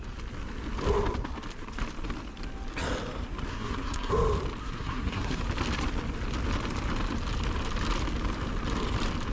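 Mountain bike descending fast on a downhill race course: a steady rush of wind on the microphone with heavy rumble and rattle from the rough trail, and a few brief higher-pitched sounds mixed in.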